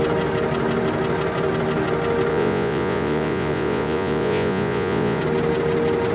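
Diesel engine of a Tadano 50-ton telescopic crane, a Nissan unit, running steadily at a constant speed. A brief high-pitched sound cuts in about four and a half seconds in.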